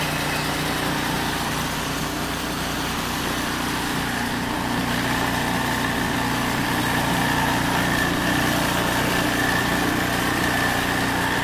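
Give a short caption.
Briggs & Stratton single-cylinder engine of a REDVERG two-stage snowblower running steadily.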